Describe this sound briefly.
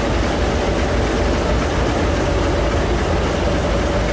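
General Electric B23-7 diesel locomotives with 12-cylinder engines rumbling as they pass slowly close by, pulling a freight train.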